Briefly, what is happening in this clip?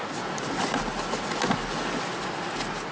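Three sharp knocks from motorcycle parts being handled during assembly.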